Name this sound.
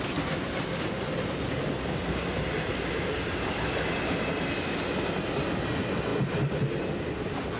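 steam locomotive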